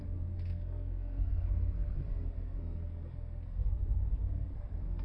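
Ship in a storm at sea: a heavy, uneven low rumble of wind and sea, with steady hums and occasional creaks and knocks from the vessel's structure.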